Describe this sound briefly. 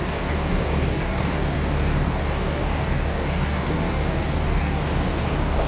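Steady rushing noise, most likely wind buffeting the camera's microphone.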